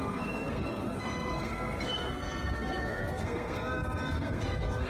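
The Munich Rathaus-Glockenspiel's carillon bells playing a tune, many bell notes ringing and overlapping one another.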